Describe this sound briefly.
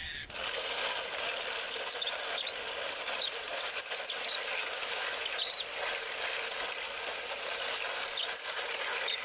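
Steady mechanical whirring with scattered high squeals and no low end.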